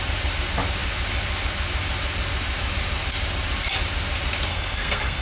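A few small sharp clicks of a new white wine vinegar bottle's cap being worked open, the loudest about three and a half seconds in, over a steady hiss and low hum.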